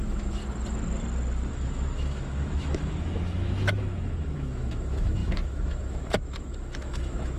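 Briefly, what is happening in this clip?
Motor vehicle driving on a rough off-road track: the engine runs with a heavy low rumble, its pitch rising and falling as the revs change.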